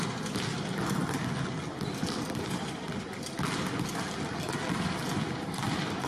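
Volleyballs being struck and bouncing on a hardwood gym floor at irregular moments, over the steady din of a crowded sports hall.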